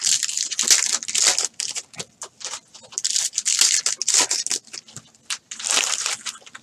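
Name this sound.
card pack wrapper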